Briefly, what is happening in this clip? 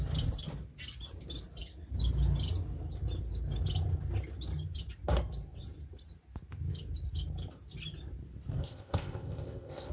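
Small cage finches, star finches and Gouldian finches, chirping and twittering in many short, high calls over a low rumble.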